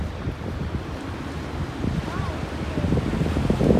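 Small waves washing onto a sandy beach, with wind buffeting the microphone as a low rumble; the surf grows louder over the last second or two.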